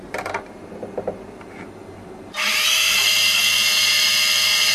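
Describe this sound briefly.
Small benchtop metal lathe running, a steady whine with many high overtones.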